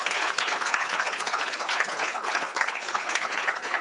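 Audience applauding: a roomful of seated diners clapping together, steady and sustained.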